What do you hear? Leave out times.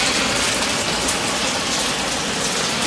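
Steady rain falling, an even hiss with scattered drops landing on wet surfaces.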